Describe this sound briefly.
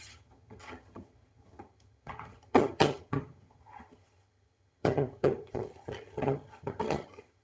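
Plastic Graco booster seat being handled and turned over on a tabletop.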